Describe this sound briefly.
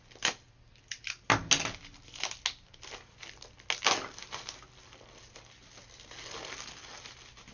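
Plastic wrapping crinkling and tearing as a jumbo pack of plastic card top loaders is opened.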